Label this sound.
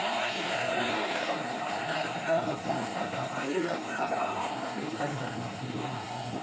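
siren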